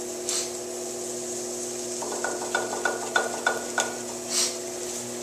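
Electric potter's wheel running with a steady hum while wet clay is worked on it by hand. About halfway through there is a short run of regular ticks, about three a second, lasting a second and a half.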